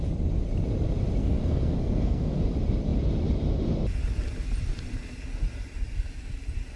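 Mountain bike riding down a dirt trail, heard through an action camera: heavy wind buffeting and trail rumble. About four seconds in it cuts to a quieter stretch of riding with a faint steady hum.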